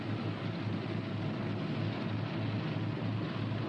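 Northrop P-61 Black Widow's two Pratt & Whitney R-2800 radial engines running steadily on the ground while warming up, with a low rumbling pulse under an even roar.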